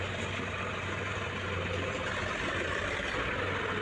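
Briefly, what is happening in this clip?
Diesel engines of a JCB 3DX backhoe loader and a tractor running steadily.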